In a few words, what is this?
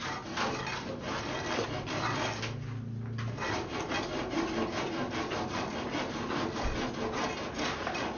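construction tools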